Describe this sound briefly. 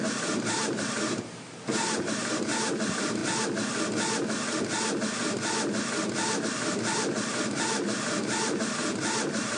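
An Epson Stylus S22 inkjet printer, converted into a homemade direct-to-garment printer, printing as its print head carriage sweeps back and forth.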